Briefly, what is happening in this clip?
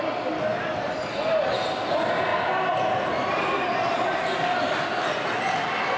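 Basketball bouncing on a hardwood gym floor during play, with voices of players, coaches and spectators going on throughout, echoing in a large hall.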